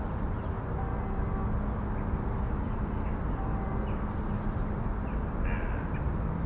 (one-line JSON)
{"title": "Maanstraat, Mechelen, België - Manewater", "date": "2019-01-19 16:40:00", "description": "Church bells and jackdaws", "latitude": "51.04", "longitude": "4.51", "altitude": "4", "timezone": "Europe/Brussels"}